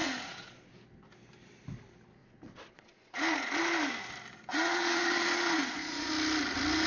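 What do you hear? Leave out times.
Electric fillet knife's motor whining in short on-off bursts.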